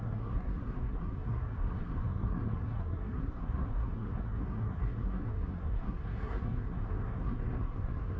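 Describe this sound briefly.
A car driving along a road: steady engine and tyre noise.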